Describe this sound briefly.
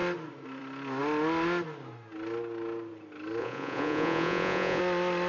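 Flat-fender Jeep's engine revving hard in about six quick bursts, rising and falling as it claws over a buried-tyre obstacle with its wheels spinning in the dirt.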